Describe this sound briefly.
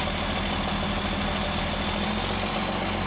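Diesel engines of a small four-wheel-drive Yanmar tractor and a Dodge Ram 3500 dually pickup running together under load as the tractor tows the stuck truck.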